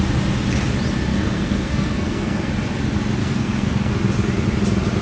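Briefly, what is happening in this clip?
A steady low engine hum, with a few faint clicks over it.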